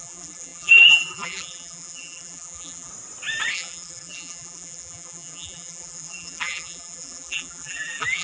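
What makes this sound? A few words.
bird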